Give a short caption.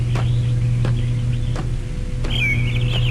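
Birds chirping faintly in short, twittering calls, in two spells.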